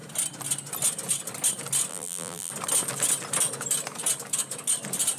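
Horse-drawn cart on the move along a gravel road: the horse's hooves clopping and the cart rattling in a quick, even rhythm of about four or five strikes a second.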